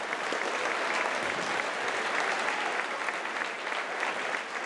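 A large crowd applauding steadily, hundreds of people clapping at once.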